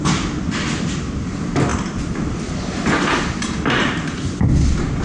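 Scattered clinks and scrapes of metal hand tools being handled in a shop, with one heavy thump about four and a half seconds in.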